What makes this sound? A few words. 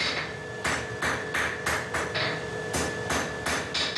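blacksmith hammer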